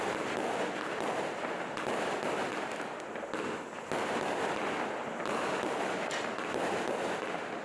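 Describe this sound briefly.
Black Cat Solar Eclipse consumer firework cake firing without a break: shot after shot launching and bursting, with many sharp reports over a constant dense hiss.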